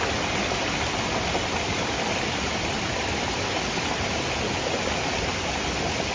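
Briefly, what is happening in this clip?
Creek water rushing and splashing over rocks in small cascades.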